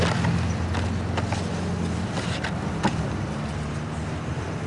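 A steady low hum, with a few short rustles and crinkles of a gift package being unwrapped.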